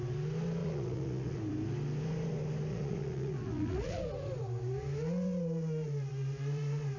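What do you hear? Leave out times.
Brushless motors and propellers of an FPV quadcopter, the Alien Butter Kwad, whining as it flies, heard from its onboard camera.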